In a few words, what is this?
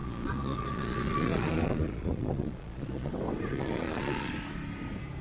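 vehicle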